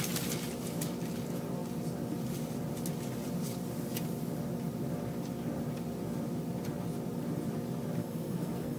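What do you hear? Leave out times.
Cabin noise of an ICE high-speed train running at speed: a steady rumble under a hum of several steady tones.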